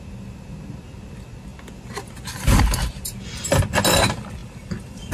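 Metal costume jewelry clinking and jangling in a wooden box as a hand rummages through the pile. It comes in three short bursts in the second half, the loudest a little after three and a half seconds in.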